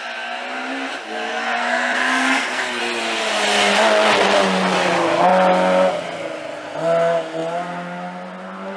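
Rally car passing by flat out: the engine revs up and drops back with each gear change as it approaches, is loudest as it goes past about three and a half to four and a half seconds in, and fades as it pulls away.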